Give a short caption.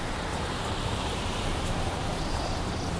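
Street ambience.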